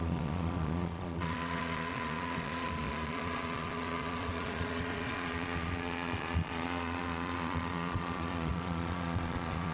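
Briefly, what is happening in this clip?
2002 Sea-Doo Islandia deck boat under way at speed: its Mercury 240 hp V6 engine and jet drive running hard, mixed with water rush and wind on the microphone.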